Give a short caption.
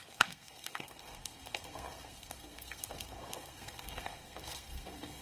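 Egg-in-toast frying in oil in a skillet, a steady sizzle, with a black plastic slotted spatula scraping and tapping against the pan several times.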